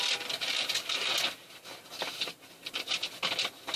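A folded concert banner being opened out by hand, its sheet crinkling and rustling. The rustling is densest in the first second and a half, then thins to lighter scattered crackles and handling ticks.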